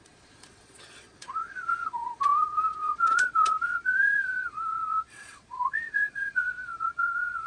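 A man whistling a tune: a single clear whistled tone stepping up and down in pitch, starting about a second in, with a couple of light clicks.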